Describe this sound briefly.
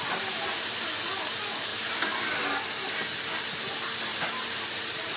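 A steady, loud hiss like rushing air that starts and stops abruptly, with a few light clicks and knocks as steel pipe clamps are handled on a wooden frame.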